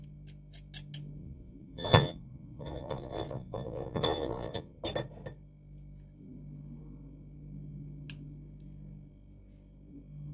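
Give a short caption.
Metal garlic press and utensils clicking and clinking against a ceramic bowl and saucer as garlic is pressed and scraped into a marinade.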